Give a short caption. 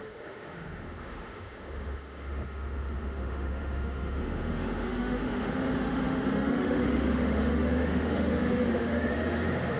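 Caterpillar 785C mining haul truck rigged as a water truck.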